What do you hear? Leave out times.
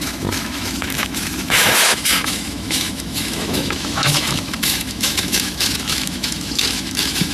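Syrian hamster rustling and digging through shredded white bedding.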